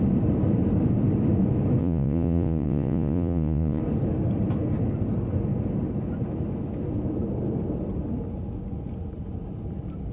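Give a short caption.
Cabin noise of an Airbus A320 on its landing rollout.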